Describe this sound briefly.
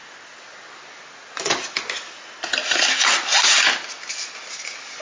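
Plastic skincare bottles and jars clicking and knocking against each other as they are lifted out of and set back into a storage basket, in several short spells of handling.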